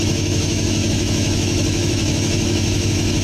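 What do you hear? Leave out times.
A passenger ship's engine drones steadily underway.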